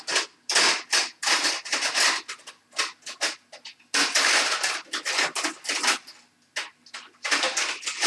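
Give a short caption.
Rapid, irregular scraping and clicking as tools work on the metal and plastic parts of a dismantled laptop hard drive, in runs broken by short pauses, over a faint steady hum.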